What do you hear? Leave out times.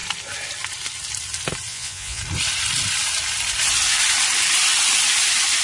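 Curry of boiled snails and tomato sizzling as it fries.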